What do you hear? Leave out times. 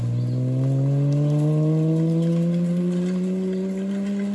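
Subaru Impreza rally car's flat-four engine accelerating hard out of a gravel corner and away, its pitch climbing and dropping sharply at each gear change.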